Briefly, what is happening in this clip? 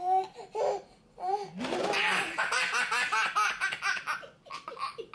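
A baby belly-laughing.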